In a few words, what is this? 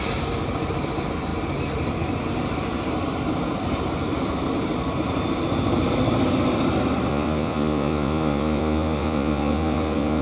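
diesel locomotive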